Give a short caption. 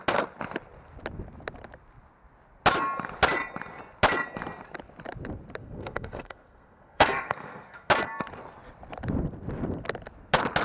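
A shot timer's short high start beep.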